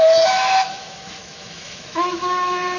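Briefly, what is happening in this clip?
Steam locomotive working, with heavy steam hiss and rhythmic exhaust beats.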